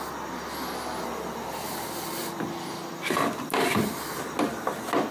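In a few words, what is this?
composting toilet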